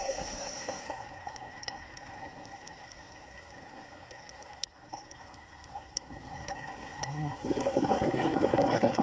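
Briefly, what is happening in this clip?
Scuba diver breathing through a regulator underwater.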